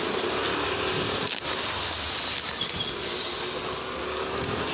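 Steady street noise heard while riding a bicycle: a rush of air and traffic, with the low hum of a motor vehicle's engine running nearby.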